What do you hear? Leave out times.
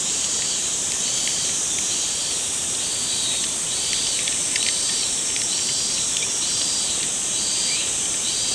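Insects shrilling in the trees.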